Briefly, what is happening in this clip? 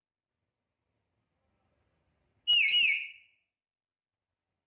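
Black-capped lory (Lorius lory) calling.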